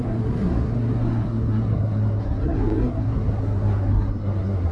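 2010 Suzuki GSX-R 750's inline-four engine, breathing through an Akrapovic exhaust, running at low steady revs while cruising, its pitch drifting slowly down, with wind noise on the microphone. The engine note dips briefly near the end.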